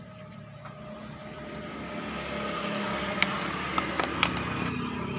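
Water being poured over an overheated Yamaha Vixion motorcycle engine to cool it: a steady rushing noise that grows louder about one and a half seconds in, with a few sharp ticks.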